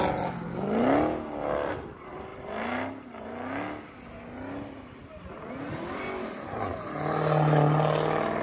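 Chrysler 300's engine revving hard as the car spins donuts, its pitch swinging up and down several times. Near the end it is held at high revs for about a second as the rear tyres spin and smoke.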